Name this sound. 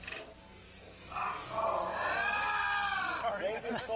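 shouting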